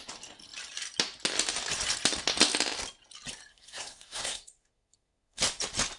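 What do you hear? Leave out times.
Plastic clicks, knocks and thuds with stretches of rustling as a canister vacuum cleaner is opened and its full paper dust bag is pulled out and dropped into a plastic bin bag. The vacuum's motor is off.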